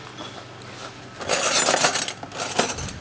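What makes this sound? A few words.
ceramic bowls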